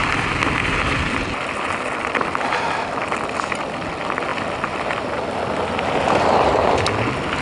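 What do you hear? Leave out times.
A bicycle's tyres crackle over a gravel road, with wind noise on the microphone.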